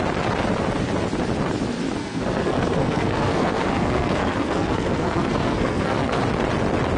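Hurricane-force wind of Hurricane Charley, a loud, steady rush buffeting the microphone, with wind-driven rain. It eases briefly about one and a half seconds in, then picks up again.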